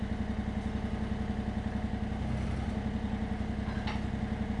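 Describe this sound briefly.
Small diesel engine of a Yanmar mini-excavator running steadily, still cold after a cold start, while the hydraulics work the boom and bucket.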